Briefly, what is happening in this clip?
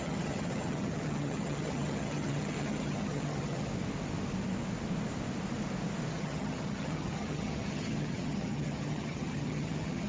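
Steady low rumble and hiss of a large cruise ship's engines and ventilation running at the quay.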